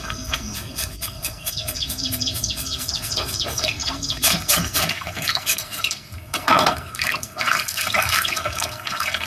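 Water splashing and sloshing in a stainless steel bowl as raw pork is rubbed and turned by hand, in a string of short splashes. The loudest splash comes about two-thirds of the way through.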